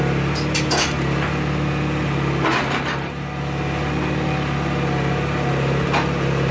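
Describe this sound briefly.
John Deere 490E excavator's diesel engine running steadily while the arm digs, heard from the operator's seat. A few sharp clicks and knocks stand out over it.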